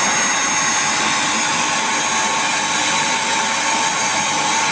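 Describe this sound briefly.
Wet-and-dry canister vacuum cleaner running steadily with a whine, its wide floor nozzle sucking up water from a concrete floor.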